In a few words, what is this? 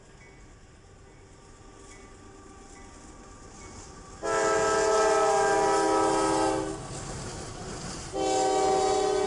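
train horn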